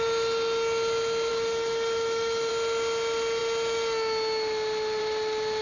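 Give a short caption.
Steady high-pitched whine of a radio-controlled L-39 Albatros model jet's power unit in flight, heard from a camera on the airframe, over a rush of passing air. The pitch steps down slightly a few times.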